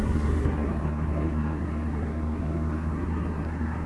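Steady low rumble of a running vehicle: an even drone with no change in pitch.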